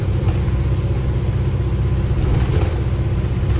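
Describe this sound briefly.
Alexander Dennis Enviro400H hybrid bus from the upper deck: the electric drive's whine falls steadily in pitch as the bus slows under regenerative braking.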